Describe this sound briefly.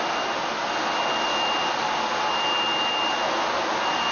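New York City subway train running, a steady rumble that grows slowly louder, with a faint high whine that comes and goes.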